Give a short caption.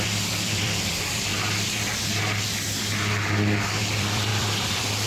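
Pressure washer lance jetting water onto brick block paving: a loud steady hiss of the spray over the low, even drone of the machine.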